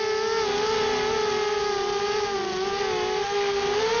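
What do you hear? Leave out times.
QAV250 racing quadcopter's brushless motors and propellers whining in flight: a loud steady hum whose pitch wavers slightly up and down.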